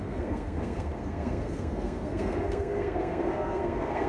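Lisbon Metro train running along the track, heard from inside the carriage as a steady, loud low rumble of wheels on rails. The rumble grows fuller about halfway through as another metro train passes close alongside.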